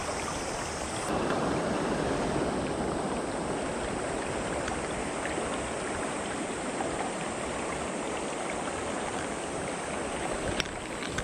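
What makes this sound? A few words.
river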